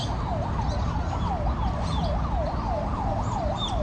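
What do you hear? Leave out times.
A distant siren that slowly rises and falls.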